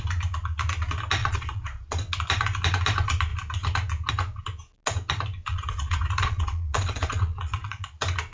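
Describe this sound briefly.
Computer keyboard typed on in quick bursts with short pauses, heard through a Razer Seiren Mini mic on a boom arm, with a low rumble under each burst. The typing is a test of whether the mic's built-in shock mount keeps keyboard vibration out.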